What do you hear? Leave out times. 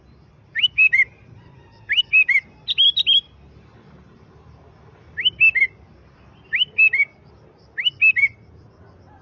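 Sooty-headed bulbul singing.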